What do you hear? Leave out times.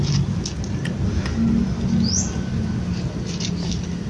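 Cats eating dry kibble from a plastic tub: scattered small crisp crunches and clicks over a steady low rumble.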